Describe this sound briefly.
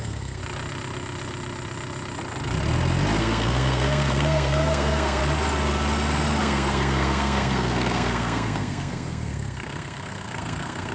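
Kubota tractor's diesel engine running as it pulls a rotary tiller through the soil.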